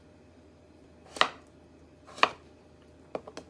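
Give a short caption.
Steel kitchen knife chopping on a wood-fibre cutting board.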